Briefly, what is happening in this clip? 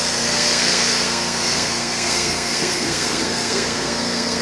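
Pressure washer running steadily, its jet hissing as it sprays concrete steps and pavement clear of leaves and sand, over the constant hum of the machine.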